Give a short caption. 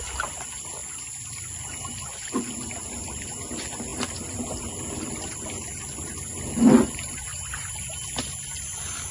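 Shallow creek water splashing and trickling as a gold pan is dipped and scooped along the creek bed.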